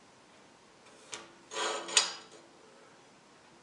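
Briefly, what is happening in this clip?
A speed square scraping as it is slid along a mild steel flat bar, with short strokes of a marking pencil, as each hook position is laid out. There are four separate scraping bursts, most of them with a faint ringing tone.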